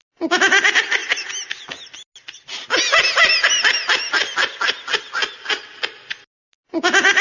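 Hearty laughter in quick, repeated high-pitched 'ha' pulses. It cuts off abruptly near the end and starts again a moment later.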